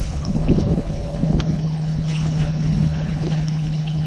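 Steady low hum of a boat's motor setting in about one and a half seconds in, with wind rumbling on the microphone and a few light clicks and knocks.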